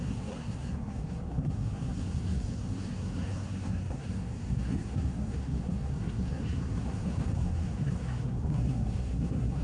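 Boat's outboard motor running steadily, a low even hum, with wind and water hiss over it.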